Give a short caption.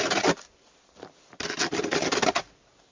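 Boots crunching through snow.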